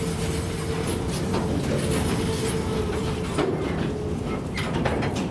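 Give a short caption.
Freight train's open gondola wagons rolling past, wheels rumbling and knocking over the rail joints.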